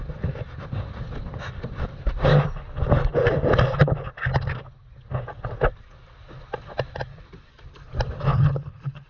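Water splashing and sloshing around a kayak close to rock, over a rumble of wind buffeting the camera's microphone; the splashing is loudest between about two and four and a half seconds in.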